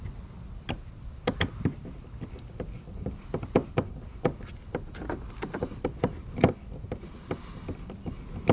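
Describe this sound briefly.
Irregular sharp clicks and knocks of screws and hardware being handled and fitted into the orange gear track on a plastic kayak hull.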